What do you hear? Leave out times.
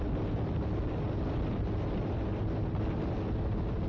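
Motorcycle engine running under way.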